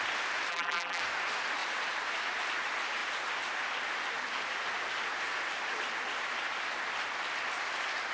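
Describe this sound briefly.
Audience applauding.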